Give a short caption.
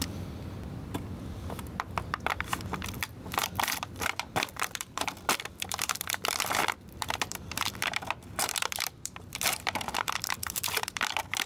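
Chukka boots stomping on and crushing two empty plastic shrimp trays with clear domed lids.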